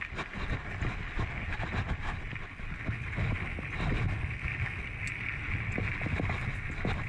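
Giant Anthem full-suspension mountain bike rolling fast over a dry, rough dirt trail: tyres crunching and rumbling on the ground, with frequent clicks and rattles from the bike over bumps. A steady high hiss runs throughout, along with wind on the microphone.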